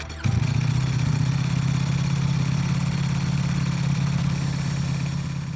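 Ducati Panigale V4 SP's 1,103 cc Desmosedici Stradale V4 engine starting: a brief crank, catching about half a second in, then idling steadily.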